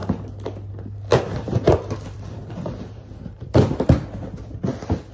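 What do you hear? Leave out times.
Cardboard shipping box being opened by hand: tearing and crinkling of the cardboard, with irregular sharp knocks and thuds.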